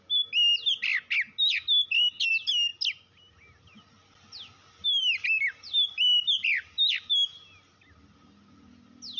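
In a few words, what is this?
magpie-robin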